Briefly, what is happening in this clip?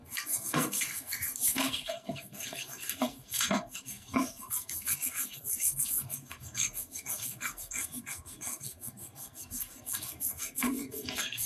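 Water sloshing, pouring and splashing as a metal tube is rinsed by hand in a plastic tub, with small knocks of metal against the tub.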